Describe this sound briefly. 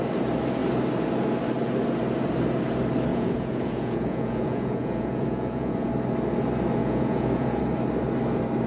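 Passenger shuttle boat's engine running steadily under way, a loud drone with a constant hum, with wind buffeting the microphone.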